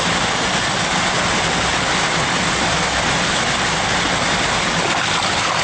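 Steady rush of flowing stream water, with a few small splashes about four and a half seconds in and a sharp splash at the water's surface near the end.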